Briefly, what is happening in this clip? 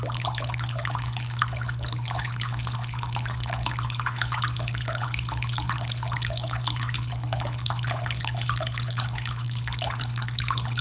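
A thin stream of water from a bathroom faucet running onto a cat's chin and splashing into the sink, a steady dense patter of drips and splashes. A constant low hum runs underneath.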